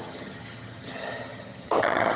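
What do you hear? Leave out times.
Table tennis ball being hit back and forth in rallies: quick runs of sharp clicks as the ball strikes the paddles and the table, with short gaps between points.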